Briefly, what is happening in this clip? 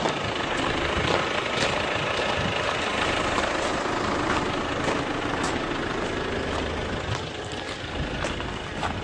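2009 Hyundai Santa Fe CM's 2.2-litre diesel engine idling steadily.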